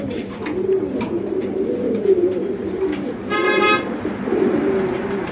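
Domestic pigeons cooing steadily in their wire cages. About three and a half seconds in, a short horn-like toot sounds once.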